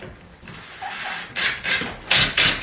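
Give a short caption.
OSB sheets being handled and fitted against wooden knee-wall framing: a run of irregular thumps and knocks, with stretches of scraping and rubbing as the boards are shifted into place.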